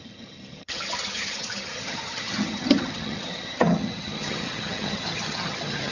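Water spraying and splashing during the washing of a split air-conditioner unit: a steady hiss that starts abruptly about half a second in, with a faint steady high whine and two knocks, about two and a half and three and a half seconds in.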